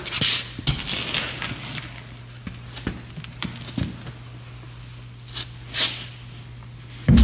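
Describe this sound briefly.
Steel lug nuts clinking and clattering as they are handled, with scattered sharp clicks.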